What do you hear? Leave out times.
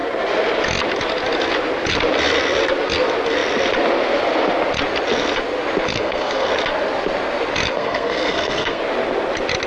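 Scattered clicks and knocks from a wall pay phone being handled and dialed, over a steady low background murmur.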